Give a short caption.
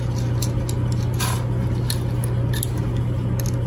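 Sparse small metallic clicks and ticks from a Floyd Rose tremolo bridge being handled as its original screw-in arm mount is worked out.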